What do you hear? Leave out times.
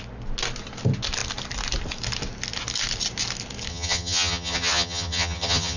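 Foil wrapper of a Panini Chronicles baseball card pack being torn open and crinkled by hand.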